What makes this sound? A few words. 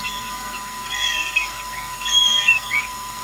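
goshawk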